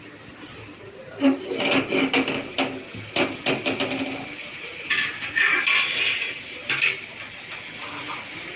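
Metal kitchen vessels and utensils clattering and clinking in a run of sharp knocks, some ringing briefly, from about one and a half seconds in until about six and a half seconds in.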